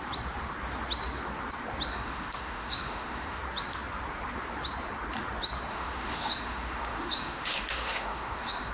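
A bird calling a short, high, up-slurred note over and over, a little more than once a second. A few sharp clicks come in between.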